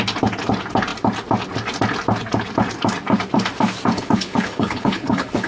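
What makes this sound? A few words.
ladle stirring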